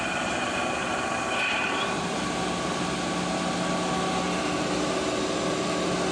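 Schaudt E450U1000 cylindrical grinder running, a steady machine hum with several steady whining tones. About one and a half seconds in, the higher whine drops away after a brief rising note, and a lower steady hum carries on.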